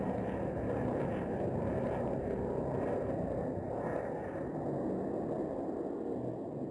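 High-power rocket motor cluster burning, a steady rumble heard from the ground that slowly fades as the rocket climbs away.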